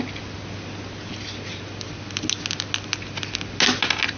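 Pliers and a circuit board handled over a metal solder bath. It is nearly silent at first, then from about halfway comes a run of irregular sharp clicks and taps, with a louder cluster near the end.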